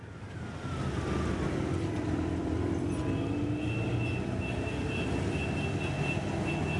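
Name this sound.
motorcycle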